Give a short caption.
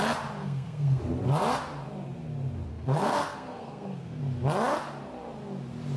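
BMW E92 M3's 4.0-litre V8 through a decatted SuperSprint exhaust with unsilenced X-pipe and F1 race mufflers.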